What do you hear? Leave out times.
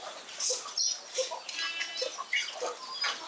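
Birds calling in a busy mix of many short chirps and clucks.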